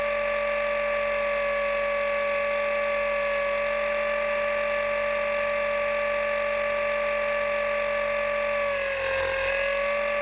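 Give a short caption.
Align T-REX 500E electric RC helicopter in flight, heard from a camera mounted under its frame: a loud, steady high whine from the brushless motor and drivetrain over a constant hiss of air.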